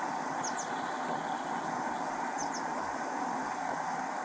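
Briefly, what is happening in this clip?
Steady hum of a vehicle engine idling, with no pitch changes.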